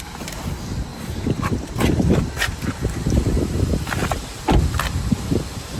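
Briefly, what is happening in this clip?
Handling and rustling noise with scattered knocks as someone climbs out of a 2023 Buick Encore GX.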